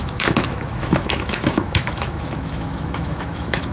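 Bullmastiff puppy eating dry kibble from a hole torn in the food bag: irregular crunches and crackles of kibble and the bag's plastic as she chews.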